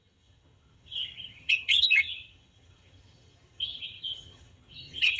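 Red-whiskered bulbul singing: two short phrases of quick, loud notes about three and a half seconds apart, each led in by softer notes.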